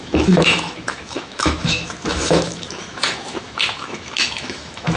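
A person chewing a mouthful of rice and curry with open-mouthed smacking and wet mouth clicks, close to the microphone, about two clicks a second.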